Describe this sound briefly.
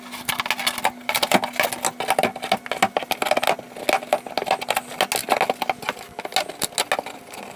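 Cardboard carton and packaging being handled: the box opened and its cardboard and plastic wrapping pulled about, giving a dense run of irregular rustles, crackles and knocks.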